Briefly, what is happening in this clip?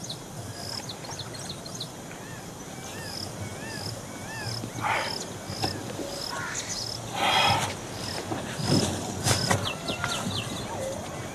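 Evening countryside ambience: crickets chirping in a steady, even pulse, with small birds calling now and then.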